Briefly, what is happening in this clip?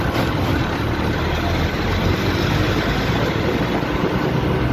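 Bus stand traffic noise.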